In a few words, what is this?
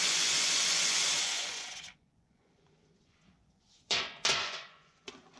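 power tool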